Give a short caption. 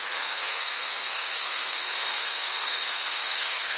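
Steady, high-pitched chorus of insects such as crickets, an unbroken shrill trill that holds at an even level throughout.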